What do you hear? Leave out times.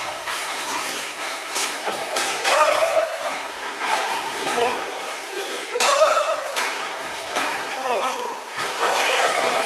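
Gloved punches and kicks thudding and slapping on gloves and guards during kickboxing sparring, with many voices calling out, echoing in a large training hall.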